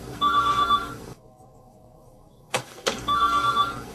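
A telephone ringing in pairs of short rings: two rings, a pause of about two seconds, then two more. Two sharp knocks come just before the second pair.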